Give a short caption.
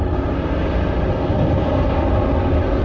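Diesel locomotives hauling an approaching freight train: a steady engine drone over a low rumble, growing a little louder.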